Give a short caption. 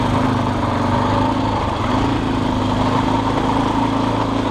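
Husqvarna dirt bike's engine running on a trail ride, its note stepping up and down with the throttle.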